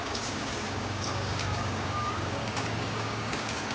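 A man chewing a mouthful of deep-fried fish, with faint scattered mouth clicks and a low steady hum running for about three seconds.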